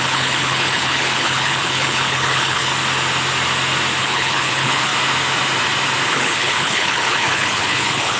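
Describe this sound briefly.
Electric drill with a round abrasive brush running steadily against the refrigerator's sheet-metal edge, scouring off rust.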